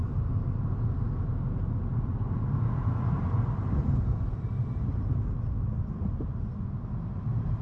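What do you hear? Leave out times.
Road noise of a car driving in city traffic: a steady low rumble of tyres and engine.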